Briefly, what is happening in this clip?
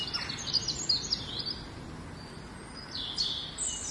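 Small garden songbirds calling and singing, a busy run of short, high chirps and trills that come and go all through, over a faint low background hum.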